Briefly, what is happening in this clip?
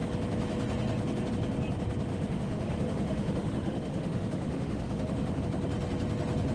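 Helicopter rotor and engine noise heard from inside the cabin with the door open: a loud, steady, rapid rotor chop over a steady whine.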